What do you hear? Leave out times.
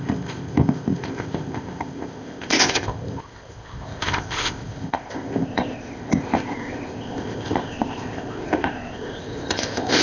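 Tools and metal parts clicking and knocking against each other during hand work, in irregular sharp strikes with a few louder knocks.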